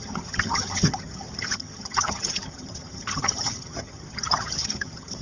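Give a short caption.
Double-bladed kayak paddle strokes in calm river water.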